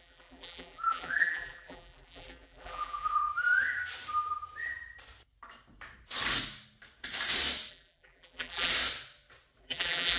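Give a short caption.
A man whistling a few short notes to himself, with light metallic taps.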